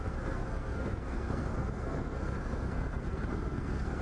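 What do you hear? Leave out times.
Yamaha XT 660Z Ténéré single-cylinder motorcycle cruising steadily at highway speed: a loud, even drone of engine and rushing air on the rider's microphone.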